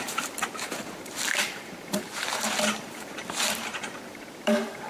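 Footsteps crunching in packed snow, with several sharp knocks of small logs set onto the loaded sleigh, the loudest about one and a half seconds in and near the end.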